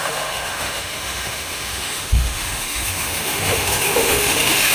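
Battery-powered toy Shinkansen trains running on plastic track: a steady whirring and rattling of the small motors and gears, growing louder as a train passes close. A single knock about two seconds in.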